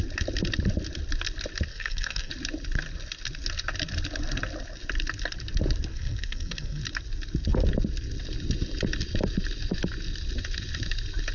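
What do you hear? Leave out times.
Water sounds picked up by a submerged camera.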